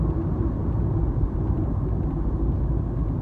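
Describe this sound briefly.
Steady road noise of a car driving at speed, heard inside the cabin: a low rumble of tyres, engine and wind.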